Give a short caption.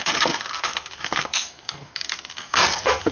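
A blue model toy car being stomped and crushed under sneaker soles: repeated irregular crunching and cracking of its body, with loose wheels, screws and small broken parts clinking and skittering on a stone tile floor.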